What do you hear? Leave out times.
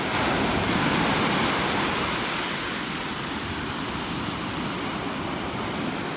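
Small sea waves breaking and washing up a sandy shore.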